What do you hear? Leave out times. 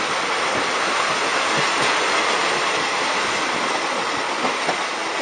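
Passenger coaches of a steam-hauled train running over the rails, heard from a coach window.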